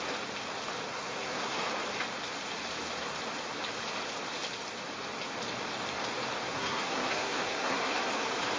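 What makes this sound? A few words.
rain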